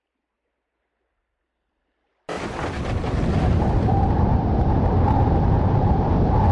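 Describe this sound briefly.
Aluminum boat hull pushing through broken ice and water.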